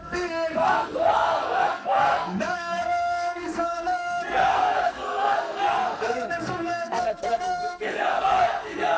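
A crowd of men chanting zikr together in loud shouts, with several long held notes between shorter rising and falling calls.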